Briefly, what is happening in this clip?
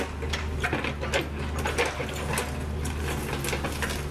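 CAT 304E CR mini excavator's diesel engine running steadily, its note swelling and easing as the hydraulics work, while the steel bucket scoops through broken concrete and brick rubble with frequent sharp clinks and clattering of the debris.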